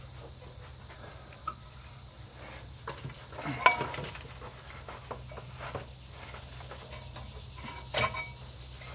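Light metal clicks and scrapes as brake pads and hand tools are handled at a disc brake caliper bracket, with two sharper ringing metal clinks, about four seconds in and about eight seconds in.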